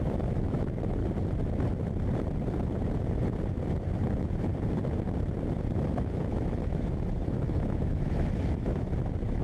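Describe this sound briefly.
Car engine and road and wind noise heard from inside the cabin of a car lapping a race track, hard on the throttle at high revs.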